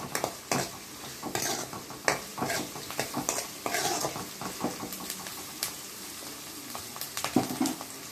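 A steel ladle scraping and clinking against a metal kadai as chopped shallots and dried red chillies are stirred, frying in oil with a soft, steady sizzle.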